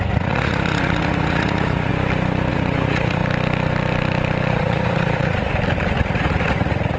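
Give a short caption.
A racing engine heard loud from the cockpit of a small winged dirt-track race car, running hard at racing speed. Its pitch falls and climbs again several times as the car goes around the track.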